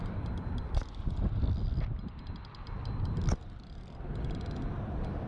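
Shimano Baitrunner 6500 spinning reel clicking rapidly as it is cranked under the load of a big fish, with wind rumbling on the microphone. One sharp click stands out about three seconds in.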